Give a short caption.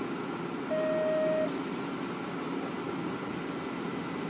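Idling of a KiHa 47 diesel railcar's replacement Komatsu diesel engine, heard from a seat right above the engine as a steady low hum.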